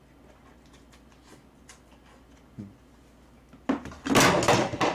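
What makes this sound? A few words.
plastic tub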